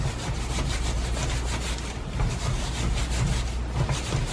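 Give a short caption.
Hands rolling and rubbing microwave-heated fresh tea leaves against a bamboo sieve basket: a steady scraping rustle of repeated back-and-forth strokes. This is the kneading stage of making hand-rolled green tea (temomi-cha).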